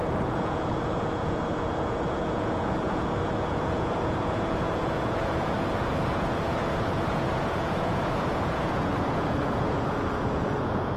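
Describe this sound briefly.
Wind rushing over an RC flying wing's onboard camera microphone, with the whine of its Emax 2207 1900kv brushless motor and folding propeller.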